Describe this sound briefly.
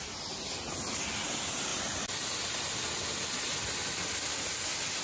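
Waterfall rushing as a steady noise.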